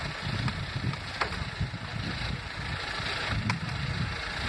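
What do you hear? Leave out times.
Diesel engines of mobile hydra cranes running at idle, a steady low rumble.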